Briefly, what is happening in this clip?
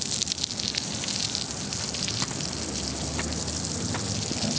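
Water from a garden hose spraying onto a dry dirt lot: a steady hiss with the patter of many drops hitting the ground.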